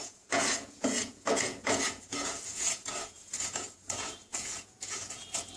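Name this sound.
spatula stirring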